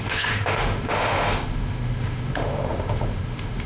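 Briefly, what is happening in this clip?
Handling noise from small phone parts being fitted by hand: two short scraping, rustling sounds with a few small sharp clicks between them, as the main board and its fittings are pressed into place in the phone's frame.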